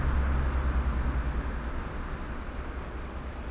Meljski Hrib, Maribor, Slovenia - waiting for river gulls to give some voice
road and river sonic scape, Drava is very shallow and fast here, gulls find their standing stones here